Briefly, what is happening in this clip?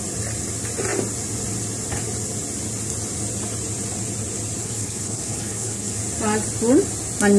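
Cauliflower and scrambled egg frying in oil in a nonstick pan, a steady high sizzle.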